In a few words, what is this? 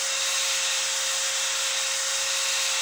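die grinder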